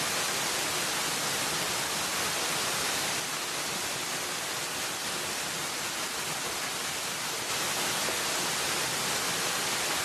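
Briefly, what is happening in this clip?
Waterfall.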